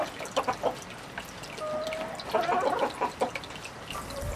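Chickens clucking in short calls, with a cluster of them about three seconds in.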